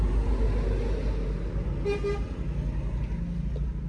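A motor vehicle passing on a nearby road with a low engine rumble, and a short double toot of its horn about two seconds in.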